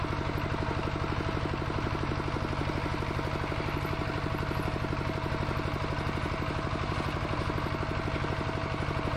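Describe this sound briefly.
Single-cylinder diesel engine of a two-wheel walking tractor running steadily with a fast, even beat while hauling harvested rice.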